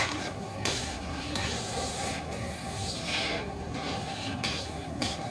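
Felt-tip art marker drawn across paper in a series of short scratchy strokes, the tip rubbing on the sheet as each line of the outline is drawn.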